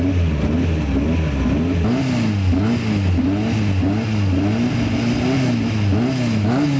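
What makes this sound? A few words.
car engine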